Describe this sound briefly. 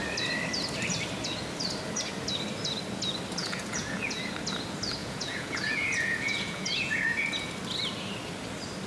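Small songbirds singing in the background.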